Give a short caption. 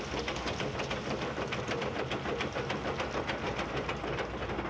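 Kobelco SK260-10 crawler excavator working: its diesel engine and hydraulics run with a steady whine, under a clatter and rumble of rock and metal.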